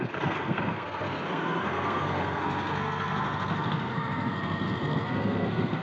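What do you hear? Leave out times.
TAFE 5900 DI tractor's direct-injection diesel engine running steadily under load while it drives a rotary tiller through the soil.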